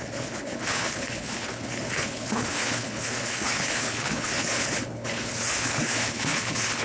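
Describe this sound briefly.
Plastic bags crinkling and rustling in irregular crackly bursts as a bag of raw shrimp is handled and unwrapped, with a faint steady hum underneath.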